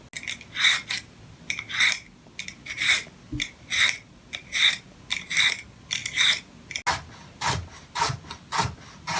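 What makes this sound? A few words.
vegetable peeler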